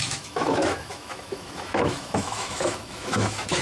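Handling noises: a series of short knocks and rustles, about seven in all, as the camera is moved and things on a wooden surface are shifted and picked up.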